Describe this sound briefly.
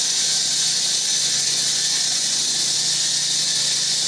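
Multiquip SP2 20 hp self-propelled walk-behind concrete saw running steadily while its 356 mm diamond blade wet-cuts a 60 mm deep joint in two-day-old green concrete. A loud, steady, high-pitched hiss of the blade in the concrete rides over a low, even engine tone.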